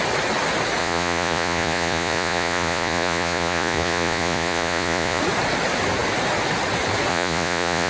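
Shallow creek flowing over stones, a steady rush of running water.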